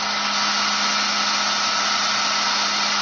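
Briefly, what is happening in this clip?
Five-axis CNC router spindle running at high speed, a steady whine with a rush of air, as the router trims thermoformed plastic parts.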